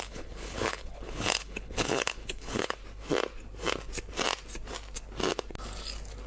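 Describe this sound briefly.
Close-miked crunching and chewing of powdery shaved ice, with a metal spoon scraping through it. It is a dense run of crisp, crackly crunches over a steady low electrical hum.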